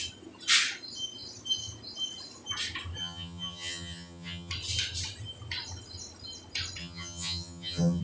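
Chalk scraping and tapping on a blackboard in a series of short, quick strokes, with faint high chirps between them and a dull thump near the end.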